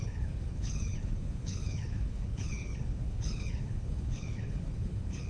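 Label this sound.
animal call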